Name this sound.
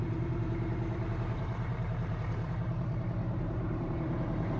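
diesel truck engine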